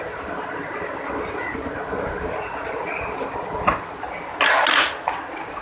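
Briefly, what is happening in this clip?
Coloured pencil scratching softly and steadily on paper as a drawing is shaded in.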